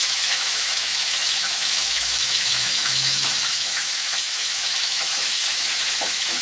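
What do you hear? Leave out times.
Marinated chicken pieces sizzling steadily in hot oil in a frying pan, with a few light clicks along the way.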